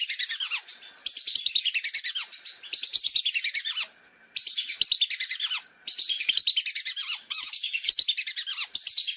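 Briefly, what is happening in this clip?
Whistling-duck lure call: a recording of whistling ducks giving loud, clear twittering whistles.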